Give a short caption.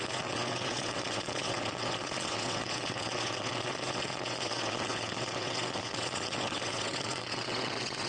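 Electric arc in a homemade arc furnace melting rock salt, buzzing and crackling over a strong mains hum.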